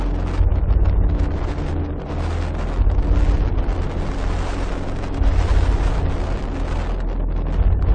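Strong storm wind buffeting the microphone, a heavy low rumble that surges in gusts every two seconds or so, over the rush of rough sea.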